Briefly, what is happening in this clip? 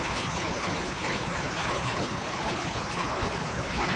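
Steady rainfall: a dense, even hiss with faint scattered taps of drops.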